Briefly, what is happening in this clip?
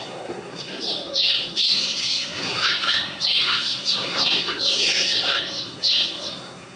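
Sparrows chirping: runs of short, high chirps in bouts with brief pauses between them.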